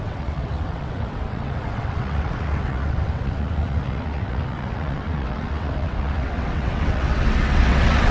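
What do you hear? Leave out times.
Motor vehicle engines running steadily in street traffic.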